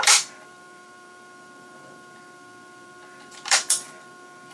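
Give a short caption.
Scattered sharp clicks and knocks from handling wood and tools at a table saw that is not running, about a dozen spread out.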